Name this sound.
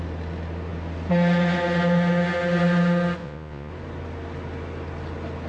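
air horn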